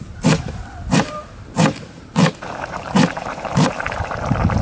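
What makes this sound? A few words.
knife chopping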